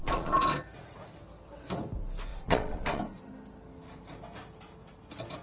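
Metal clanking and scraping from the exhaust pipe and its hanger mount as hands pull the rubber hanger off. It comes in two bursts, about half a second in and about two and a half seconds in, with quieter handling noise after.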